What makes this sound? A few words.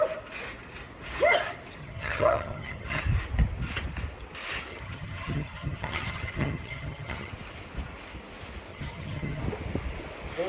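dog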